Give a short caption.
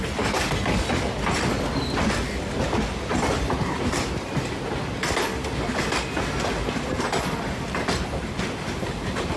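Clickety-clack of passenger-train wheels over rail joints.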